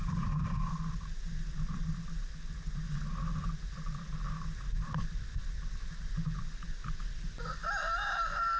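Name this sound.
rooster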